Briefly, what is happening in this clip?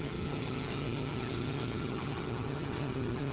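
Kawasaki Ninja motorcycle engine running steadily while the bike is ridden along, an even, unbroken engine note with no revving.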